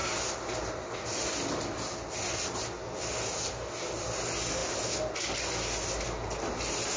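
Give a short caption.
Broom sweeping dust.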